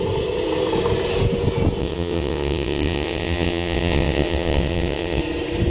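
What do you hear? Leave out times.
A 1/4-scale radio-controlled King Tiger tank driving: a steady mid-pitched whine over a rough low rumble with irregular clatter.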